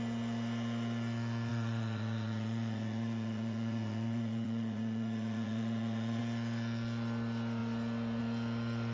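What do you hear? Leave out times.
RedMax EBZ8550 backpack leaf blower running steadily, its two-stroke engine holding one unchanging pitch with a rush of air from the tube as it blows leaves and mulch.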